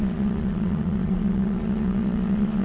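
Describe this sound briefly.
KL-UA272KAM city bus running, heard from inside the cabin.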